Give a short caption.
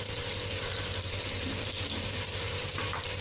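Banana halves frying in melted margarine in a non-stick pan: a steady sizzle with small crackles that grows a little louder as more banana goes in. A faint steady hum sits underneath.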